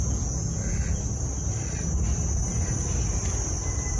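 Insects trilling in one steady, high-pitched drone, with a faint low rumble underneath.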